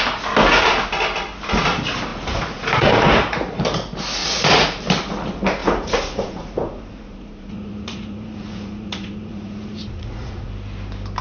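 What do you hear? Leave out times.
A suitcase being handled and moved.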